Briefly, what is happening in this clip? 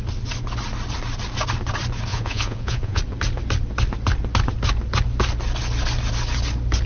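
A cloth rubbed briskly back and forth over the leather upper of an Allen Edmonds Acheson tassel loafer, buffing it in a steady run of quick, short strokes.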